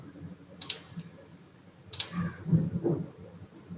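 Two sharp computer mouse clicks, one about a second in and one about two seconds in, against near silence, made while a screen share is being set up.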